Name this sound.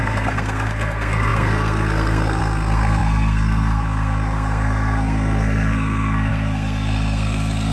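tractor engine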